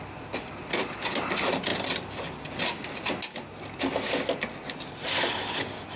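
Plastic clicks and knocks as the blue holder of a Konica Minolta copier's TN301K toner bottle is swung open and the bottle is worked loose, then a scraping slide a little over four and a half seconds in as the bottle is drawn out of its holder.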